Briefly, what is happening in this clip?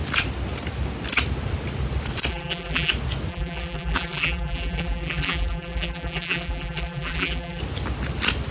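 Hexagonal pieces popping out of a silicone honeycomb mold and dropping into a tub of slime.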